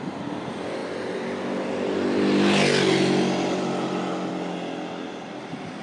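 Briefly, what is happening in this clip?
A motor vehicle drives past.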